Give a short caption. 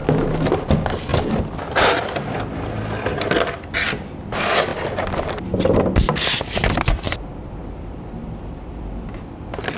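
Nendoroid figure's cardboard window box and clear plastic blister tray being handled and opened up close: scattered scrapes, rubs and crackles of card and stiff plastic.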